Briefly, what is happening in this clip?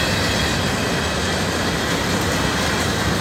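Freight train of flat wagons loaded with long rails rolling slowly past: a steady rolling rumble that grows gradually louder, with a faint high squeal from the wheels.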